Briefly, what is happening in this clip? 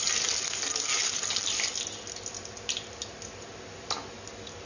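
Hot mustard oil in a wok sizzling as a wooden spatula is stirred through it, while the oil is heated for deep-frying.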